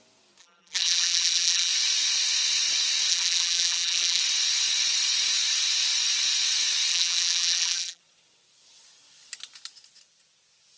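Milling machine plunging a cutter through 1/8-inch 316 stainless plate: a loud, steady, high-pitched cutting noise that starts abruptly about half a second in and cuts off suddenly about seven seconds later. A few light clicks follow near the end.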